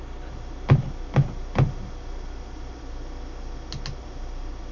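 Computer keyboard keystrokes: three sharp key presses about half a second apart, about a second in, then two lighter clicks near four seconds, over a low steady background hum.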